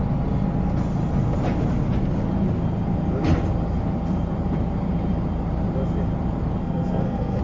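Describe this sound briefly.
Interior sound of a 1996 Hino Blue Ribbon route bus's diesel engine running as the bus slows to a stop and idles.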